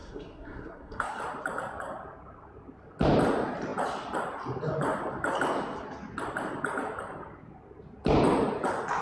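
Table tennis ball clicking off bats and the table in a rally, in a reverberant hall. Two sudden louder thumps stand out, about three seconds in and near the end.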